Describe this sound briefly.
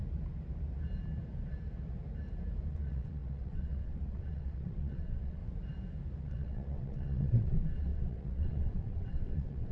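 GO Transit commuter train in motion, heard from inside a passenger coach.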